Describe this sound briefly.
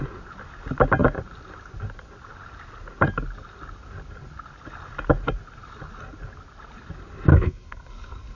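Camera rig on a PVC frame being lowered into the water, heard from the camera housing: scattered knocks against the frame.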